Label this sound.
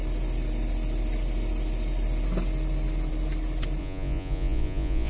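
boat engine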